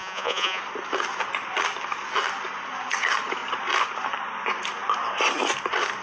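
Close-miked crunching and chewing of a mouthful of shaved ice coated in matcha powder: about ten sharp, irregular crunches, roughly one or two a second.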